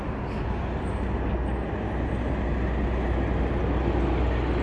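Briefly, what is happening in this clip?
Semi trucks on a highway: steady road noise.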